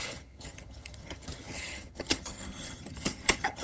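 Scissors slitting a parcel's packing tape and the tape and wrapping being torn open, a ripping sound at the start followed by scattered sharp snaps and crinkles.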